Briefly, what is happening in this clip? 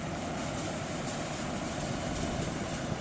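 Yanmar YH850 combine harvester running steadily, its diesel engine and threshing machinery going together.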